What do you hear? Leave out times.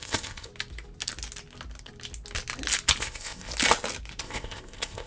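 Foil wrapper of a 1990 SkyBox basketball card pack being torn open and crinkled by hand.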